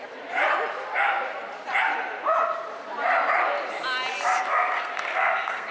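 A dog barking repeatedly, about two sharp barks a second, starting about half a second in.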